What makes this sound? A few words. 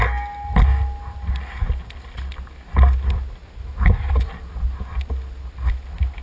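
airsoft game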